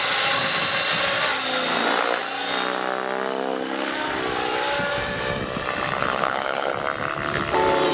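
Radio-controlled model helicopter taking off and flying fast overhead. Its rotor and motor whine slides down and up in pitch as it climbs, turns and passes, over a steady rush of air from the rotor blades.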